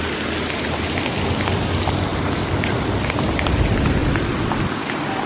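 A steady, rain-like hiss of splashing or running water, with scattered short high ticks through it.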